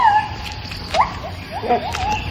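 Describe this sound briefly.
White-handed gibbons calling.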